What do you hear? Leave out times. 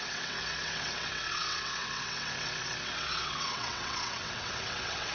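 Reciprocating saw cutting through a galvanized steel square-tube trailer tongue: a short burst, a brief pause.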